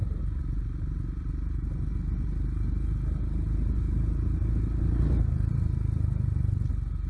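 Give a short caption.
Royal Enfield Himalayan's single-cylinder engine running while the bike is ridden along a rough dirt trail, its note rising and falling with the throttle several times.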